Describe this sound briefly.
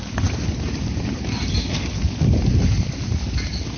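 A crowded flock of sheep pressing and shuffling along, with many hooves scuffing and trampling on the ground. A few faint bleats rise out of it.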